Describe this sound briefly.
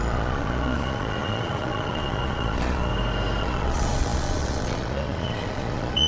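A Rome Metro train running, heard from inside the car: a steady low rumble of wheels on rails, with faint shifting whines.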